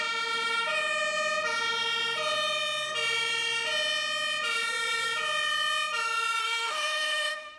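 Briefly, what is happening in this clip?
German two-tone fire-engine horn (Martinshorn) sounding, its two pitches alternating steadily as the fire engine approaches, with a steady higher tone beneath.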